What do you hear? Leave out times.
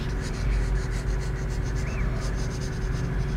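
Wooden graphite pencil scratching across paper in many short sketching strokes, over a steady low hum.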